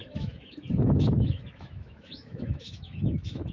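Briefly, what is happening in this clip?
Domestic pigeons cooing and flapping their wings.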